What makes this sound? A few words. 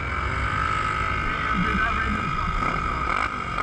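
UTV engine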